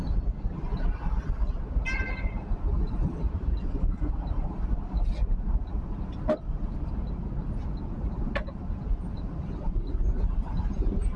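Steady low rumble of engine and road noise from a vehicle on the move, with a short vehicle horn toot about two seconds in and two sharp clicks later on.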